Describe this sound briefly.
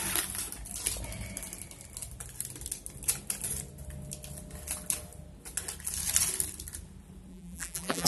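Plastic-wrapped cardboard boxes being handled and pulled out of a cardboard carton: rustling and crinkling wrap with light knocks, in irregular bursts.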